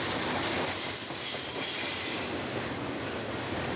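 Double-stack intermodal freight cars rolling past: a steady rush and rattle of steel wheels on the rails, with a faint high wheel squeal.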